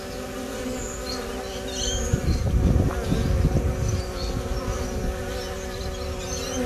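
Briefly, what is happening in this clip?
Honeybees buzzing at their nest entrance: a steady, slightly wavering hum of many wings, with repeated bursts of low rumble.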